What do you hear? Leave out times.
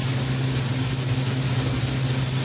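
Chicken pieces sizzling as they fry in a pan, turned and stirred with a metal fork.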